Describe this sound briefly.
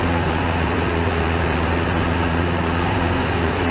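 Single-engine piston airplane's engine and propeller droning steadily in flight, a loud even hum with no change in power.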